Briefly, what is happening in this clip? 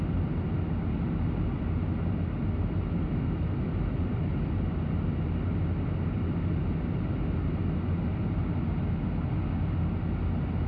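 Steady cabin drone of a Boeing 737-800 in flight, its CFM56-7B turbofan engines and the rushing airflow heard from a seat over the wing, with a constant low hum beneath an even roar.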